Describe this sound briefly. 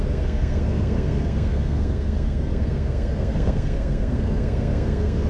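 Steady, loud drone of a high-wing light aircraft's engine and propeller in flight, heard from inside the cabin, with a deep, even hum.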